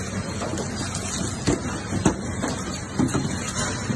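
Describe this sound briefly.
Horizontal flow-wrap packaging machine running, a steady mechanical hum with scattered clicks and knocks from its moving parts.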